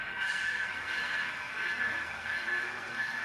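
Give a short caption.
Sound-equipped N-scale model diesel locomotive running with a steady, thin, high-pitched drone. Horn blasts sound over it.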